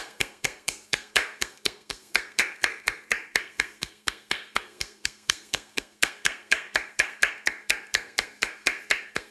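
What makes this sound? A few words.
massage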